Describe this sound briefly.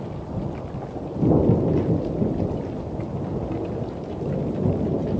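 Thunder from a nearby lightning storm.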